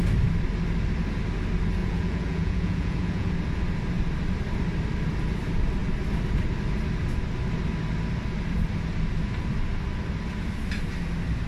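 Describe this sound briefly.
Cabin noise of a MAN A95 Euro 6 bus under way with its ZF EcoLife six-speed automatic gearbox.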